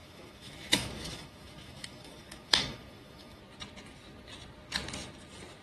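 Paper pieces being handled and pressed onto a paper plate: three sharp clicks about two seconds apart, with faint paper rustling between them.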